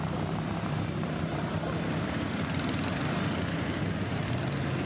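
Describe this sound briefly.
The V-twin petrol engine of an Argo Avenger 8x8 amphibious ATV (Kohler Aegis LH775) running under load, its pitch rising and falling as the throttle changes.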